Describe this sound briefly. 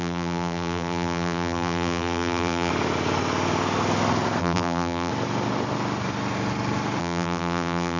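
Touring motorcycle engine running as the bike rides along the street, over a steady rush of wind and road noise.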